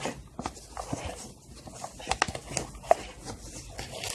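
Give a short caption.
Paper crinkling and tearing as fingers peel open a small folded paper packet, faint, with scattered sharp crackles.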